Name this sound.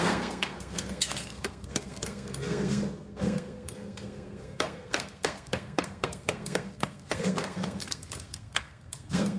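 hammer and chisel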